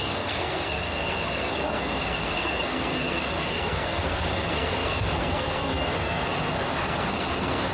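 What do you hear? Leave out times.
Model electric trains running on a large layout: a steady whir and rumble of small locomotives and rolling stock on the track.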